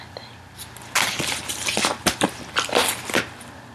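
Paper and packaging being handled: about half a dozen short rustles and crinkles, starting about a second in.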